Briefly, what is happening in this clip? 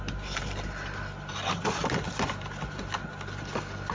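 Die-cut cardstock and paper sheets being handled and turned over on a table: scattered light taps, clicks and rustles over a low steady hum.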